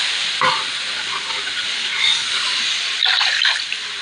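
Steel ladle stirring besan-and-buttermilk kadhi batter in a wok-like kadhai: liquid swishing over a fading sizzle, with the ladle knocking against the pan about half a second in and clinking a few times near the end.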